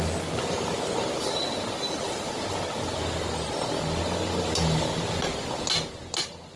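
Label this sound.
metal rod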